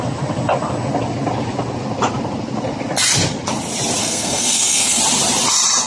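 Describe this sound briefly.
Compressed air venting from the pneumatic cylinders of a filter-media pleating and round-cutting machine.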